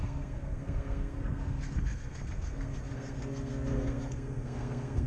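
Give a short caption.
Wind buffeting the microphone of a head-mounted camera on a moving bicycle, with a low rumble throughout.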